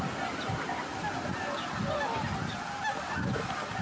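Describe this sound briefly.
A flock of wild geese calling in the distance: many short, high honking calls overlapping throughout.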